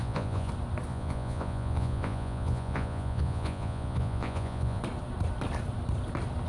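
Soccer ball being juggled with feet and knees: a run of dull, irregular thuds, roughly one every half second, as the ball is kicked up again and again.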